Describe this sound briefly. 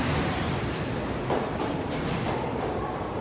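An EF510 electric locomotive and its container wagons rolling past close by as the freight train arrives: a steady, loud rumble and rush of the locomotive and wagons, with a few sharp clicks of wheels over rail joints in the latter part.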